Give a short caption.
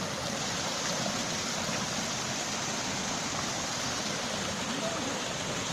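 Small rocky stream running steadily under a stone slab footbridge, a constant even rush of water.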